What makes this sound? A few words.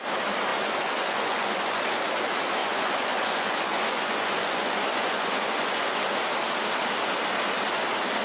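waterfall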